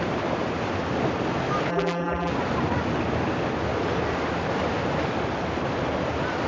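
Sea waves breaking and washing over rocks along a pebble shore: a steady rush of surf.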